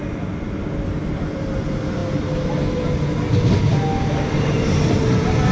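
Queensland Rail electric multiple-unit train running into the platform and past, growing steadily louder, with a rumble under a steady electric whine that falls slightly in pitch.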